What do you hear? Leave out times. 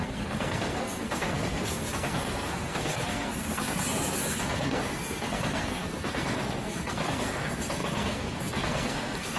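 A diesel-hauled freight train passing close by at speed.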